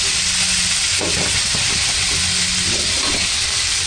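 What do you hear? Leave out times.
Bitter gourd slices, onion and spices sizzling in hot oil in a metal kadhai. A metal spatula stirs them, scraping and knocking against the pan a few times.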